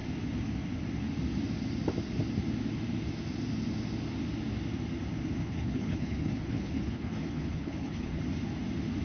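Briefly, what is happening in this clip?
Cabin noise of a Boeing 777-300ER on the ground: a steady low rumble from its GE90 engines at low thrust, heard through the fuselage.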